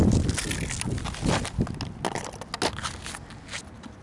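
Camera handling noise: fabric rubbing against the microphone and a string of irregular knocks and scrapes, fading as the camera is set down on the concrete.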